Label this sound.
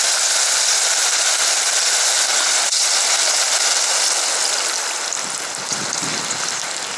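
cooking pot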